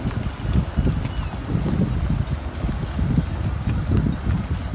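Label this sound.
wind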